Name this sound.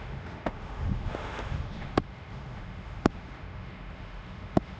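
voices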